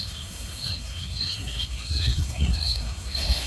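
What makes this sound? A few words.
ambience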